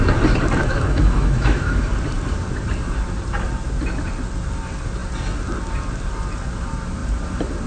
Van Buren Trail, South Haven, Michigan, USA - Van Buren Trail Fence
Contact mic recording from fence along Van Buren Trail
23 July, ~15:00